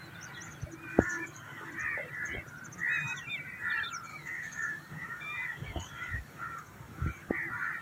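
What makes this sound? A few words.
birds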